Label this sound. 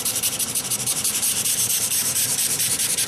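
marker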